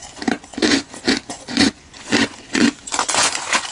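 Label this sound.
ice chewing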